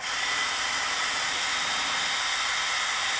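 Cordless drill spinning an Acme lead screw that drives a steel carriage on roller-skate wheels along the rails. The drill stops for a moment right at the start, gives a short blip, then runs steadily with a faint motor whine.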